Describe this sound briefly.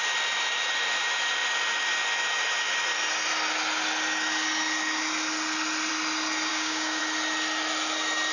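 Bee vacuum running steadily, its hose sucking honey bees off the ceiling board.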